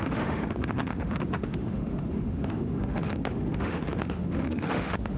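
Aerial fireworks shells bursting, a run of sharp reports and crackle, under heavy wind rumbling on the smartphone's microphone.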